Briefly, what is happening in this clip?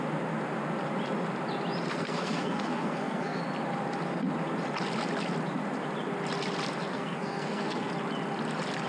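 Fishing kayak under way along the bank.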